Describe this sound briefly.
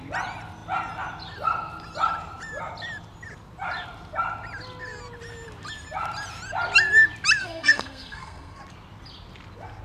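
Five-week-old puppies yipping and barking in play: a run of short high-pitched yips with a few sliding whines among them.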